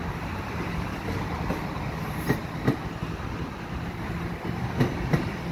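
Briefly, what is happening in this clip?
Exo commuter train of Bombardier multilevel coaches rolling past while arriving at the station: a steady rumble with a low hum, slowly growing louder.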